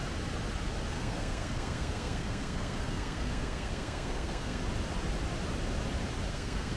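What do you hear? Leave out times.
Waterfall rushing in a steady, unbroken roar of falling water.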